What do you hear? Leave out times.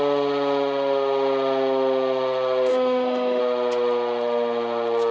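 Several fire engine sirens wailing and alternating two-tone over a loud, steady motor-driven warning siren, sounded together for the 'W' Hour commemoration of the Warsaw Uprising.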